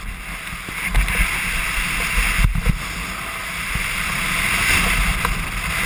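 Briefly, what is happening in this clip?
Snowboard edges scraping over packed snow with wind rumbling on a helmet camera, a continuous rush from a snowboard riding fast down a snowboardcross course.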